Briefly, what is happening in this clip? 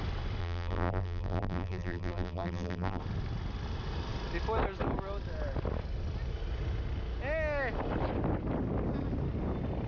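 Motorcycle riding along a road: its engine running steadily under heavy wind rush on the microphone.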